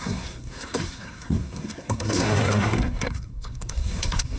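Knocks and clatter of a rubber-mesh landing net and tackle being handled on a metal boat deck while a hooked speckled trout is unhooked, with one sharp knock about one and a half seconds in.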